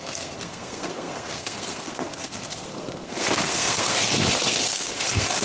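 Leaves and undergrowth rustling, starting about halfway through after a quieter stretch with a few faint clicks, and swelling louder near the end.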